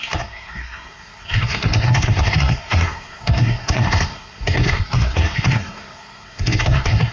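Typing on a computer keyboard: four quick bursts of keystrokes with short pauses between them.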